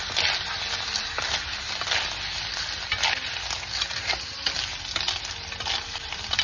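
River snails in their shells frying in a small steel kadai, sizzling steadily while a steel ladle stirs them, the shells clicking and scraping against the pan again and again.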